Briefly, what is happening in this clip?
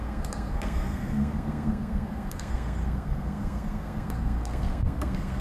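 Scattered keystrokes and mouse clicks on a computer, a few at a time, over a faint low hum.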